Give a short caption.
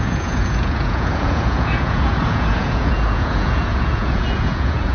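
Steady outdoor city noise.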